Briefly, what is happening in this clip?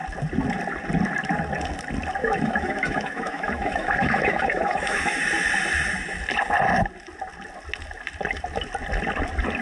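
Underwater sound of a scuba diver breathing through a regulator.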